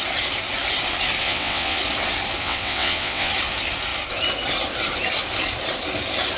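Chillies and onions sizzling in hot oil in a metal wok, with a spatula stirring and scraping against the pan in a steady scratchy rhythm.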